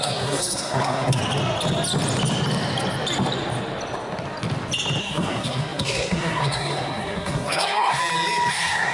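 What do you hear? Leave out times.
Indoor basketball game play echoing in a large hall: the ball bouncing on the hardwood court.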